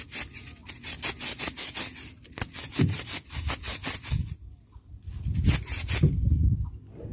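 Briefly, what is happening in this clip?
Water splashing and sloshing around a person wading chest-deep, in irregular bursts.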